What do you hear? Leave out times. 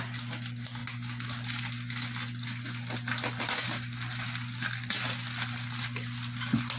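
Gift wrapping paper being torn and crumpled by hand as a wrapped present is opened: irregular crinkling and rustling with small clicks and knocks, over a steady low hum.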